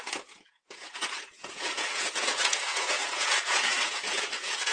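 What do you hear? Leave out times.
Inflated green latex twisting balloon being twisted and handled.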